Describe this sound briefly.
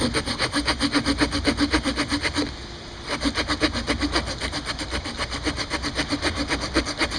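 Small pocket-knife saw blade sawing into a peeled piece of green branch wood in fast, even back-and-forth strokes.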